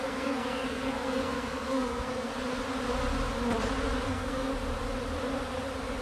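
Honeybee swarm buzzing: a dense, steady hum of many bees.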